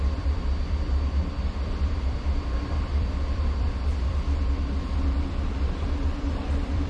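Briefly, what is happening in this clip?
A BART train in motion, heard from inside the passenger car: a loud, steady rumble from the running gear.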